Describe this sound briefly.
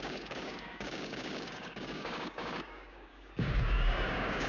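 Battle-scene gunfire from a war film: a dense, rapid crackle of rifle and machine-gun fire.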